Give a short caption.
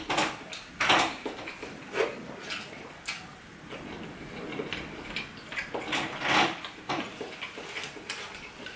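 A person chewing a mouthful of food, with irregular clinks of a fork against a plate.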